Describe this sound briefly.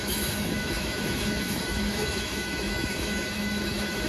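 Loaded open-top freight cars of a Union Pacific rock train rolling past at speed: a steady, loud rumble of steel wheels on rail, with faint thin high tones above it.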